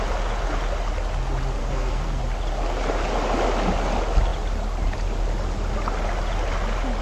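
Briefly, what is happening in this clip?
Small sea waves washing onto the shore, the sound swelling and easing several times.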